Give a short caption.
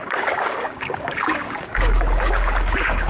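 Kayak paddle strokes: irregular splashes and drips of water from the paddle blades on calm water.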